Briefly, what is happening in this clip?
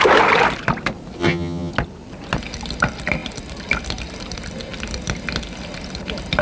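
Water running from a bathroom tap: a faint hiss.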